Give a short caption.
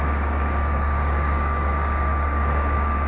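Fire truck engines running steadily at close range: a constant deep rumble with a steady high whine over it.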